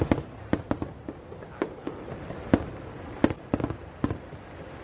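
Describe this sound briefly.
Aerial fireworks shells bursting one after another.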